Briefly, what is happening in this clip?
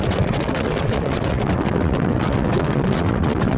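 Steady rush of wind buffeting the microphone, mixed with the drone of the engine, in the open cockpit of a light aircraft in flight.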